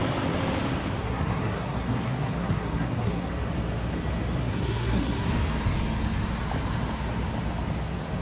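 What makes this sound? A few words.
construction machinery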